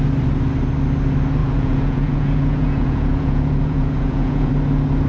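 Fire truck engine running steadily, a constant low drone that does not change in pitch.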